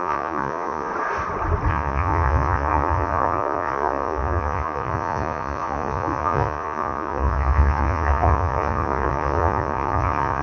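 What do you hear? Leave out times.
Underwater sound picked up by a camera in a swimming pool: scuba exhaust bubbles gurgling over a steady hiss.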